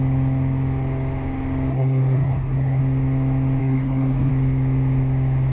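Twin piston engines and propellers of a Beechcraft Baron 58 droning steadily in the climb, a strong low hum with a stack of even overtones that holds at one pitch.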